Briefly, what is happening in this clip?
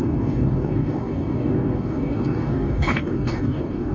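Steady road and engine rumble inside a moving car's cabin. Three short sharp clicks cut through it.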